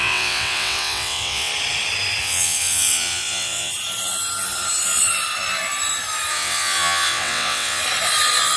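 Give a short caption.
Handheld electric circular saw starting up and running.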